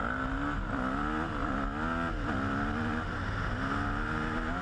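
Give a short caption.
Yamaha YZ250F dirt bike and Yamaha YFZ450 sport quad engines riding together, revving up through the gears in several rising sweeps.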